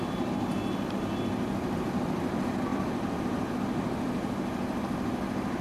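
A JR 213 series electric train standing at the platform, its onboard equipment giving a steady low hum.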